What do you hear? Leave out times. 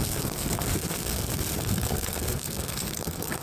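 Dry grass and twig tinder burning in a freshly lit campfire.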